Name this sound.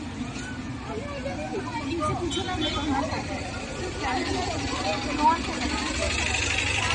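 bus engine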